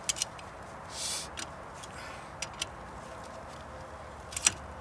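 A few sharp metal clicks and clinks, the loudest near the end, from pliers gripping and turning the spindle nut on a Dexter 5,200 lb trailer axle hub, tightening it hard to seat the freshly greased wheel bearings. A short hiss about a second in, over a steady low rumble.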